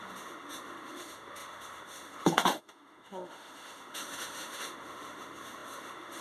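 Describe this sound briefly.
Scissors making faint small snips through white crepe paper.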